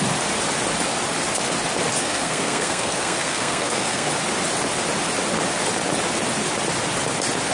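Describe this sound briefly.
Steady rain falling, with frequent sharp ticks of single drops landing close by.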